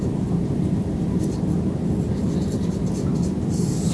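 Small paintbrush stroking paint into the grooves of wooden dollhouse siding: faint, quick scratchy strokes over a steady low hum.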